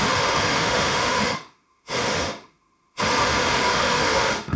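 Rothenberger Superfire 2 MAP gas torch firing in bursts, its flame hissing loudly and evenly. It cuts off sharply about one and a half seconds in, comes back in a short burst, then burns again from about three seconds in until near the end.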